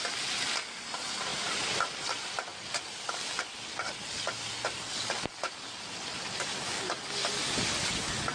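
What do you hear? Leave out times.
Chicken pieces sizzling in oil in a metal wok, with a metal ladle scraping and clinking against the wok over and over as they are stirred.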